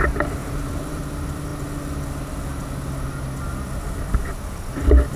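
Steady engine and road hum inside a moving car's cabin. There are a few short thumps at the start and a louder double thump about five seconds in.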